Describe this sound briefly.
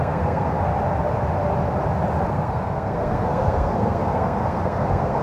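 Steady low rumbling background noise outdoors, even throughout, with no distinct sounds standing out.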